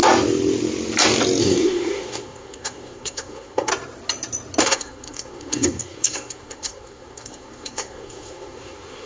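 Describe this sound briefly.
Intermittent sharp metallic clicks and clinks of hand tools and parts being handled.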